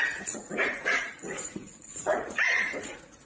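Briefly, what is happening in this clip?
A dog barking and yipping in short calls that come in clusters of two or three.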